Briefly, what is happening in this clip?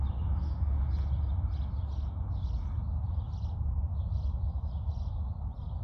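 Birds chirping over a steady low rumble.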